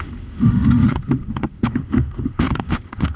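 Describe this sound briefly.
Steady low background hum from the kitten cam.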